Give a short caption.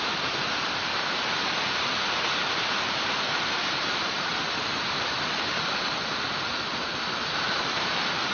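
Angle grinder cutting a pipe chase into a brick wall: a loud, steady grinding rush.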